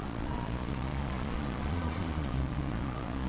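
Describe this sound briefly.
Low rumble of a passing vehicle.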